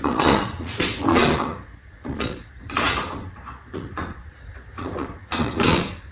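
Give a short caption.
Metal clanking and scraping as a slide hammer is worked onto the bolts of a rear wheel hub: a run of irregular knocks.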